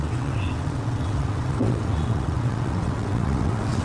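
Steady low hum of idling vehicle engines, with a single sharp knock about one and a half seconds in.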